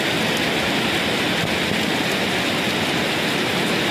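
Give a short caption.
Small waterfall trickling and splashing down a mossy rock face.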